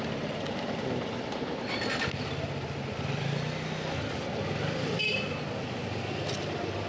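A train passing: a steady rumble, with a short high squeal about five seconds in.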